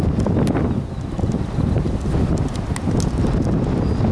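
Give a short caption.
Wind buffeting the microphone outdoors, a loud low rumble that swells and eases.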